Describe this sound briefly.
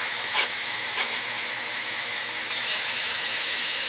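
Drill press running steadily as its bit cuts holes in a steel plate: a steady high hiss over a low motor hum, with a few faint clicks.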